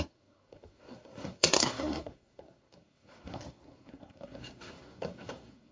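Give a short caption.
Push-ups on a wooden floor.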